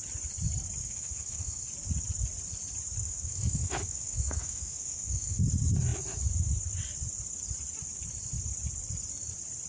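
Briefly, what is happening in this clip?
Steady, high-pitched chorus of insects running throughout.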